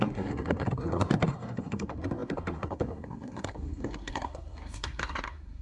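A chicken egg rolling and clattering down a gravity roll-away chute of wood and metal, a dense run of knocks and rattles that stops about five and a half seconds in as the egg comes to rest in a tray.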